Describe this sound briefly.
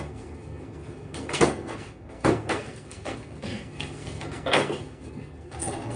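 Hard plastic clicking and knocking as the front panel and cover of a split air conditioner's indoor unit are unclipped and pulled off: about a dozen sharp knocks at uneven intervals, over a low steady hum.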